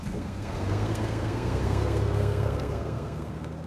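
Car engine and road noise as the SUV drives off, a low steady hum that grows louder about half a second in.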